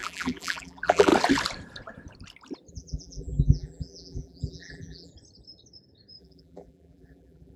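Rustling and handling noise for about three seconds as the landing net is worked at the bank, then a small songbird twittering faintly for a few seconds.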